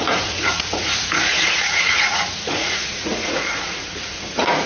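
Spatula stirring and scraping a tempering of mustard seeds, urad dal and spices around a nonstick frying pan, the oil still sizzling steadily in the hot pan with the gas turned off. A sharper scrape or knock of the spatula on the pan comes near the end.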